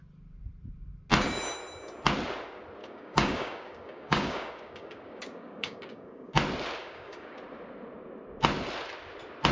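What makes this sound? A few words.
gunshot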